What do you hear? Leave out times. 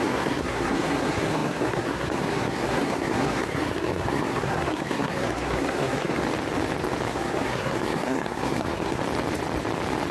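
Heavy rain falling steadily, a dense, even hiss of countless drops with no let-up.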